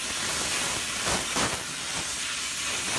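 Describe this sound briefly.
CNC plasma cutter's torch (100 A plasma source) cutting sheet metal.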